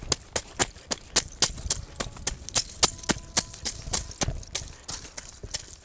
Saint-Nazaire, France - Course sur huîtres
22 September 2015, 18:40